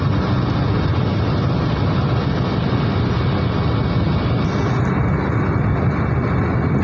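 Steady road and wind noise heard inside a car's cabin while it drives at highway speed, strongest at the low end.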